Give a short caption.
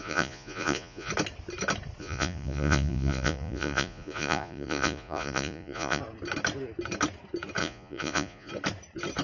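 Small diesel water-pump engine being turned over with its hand crank.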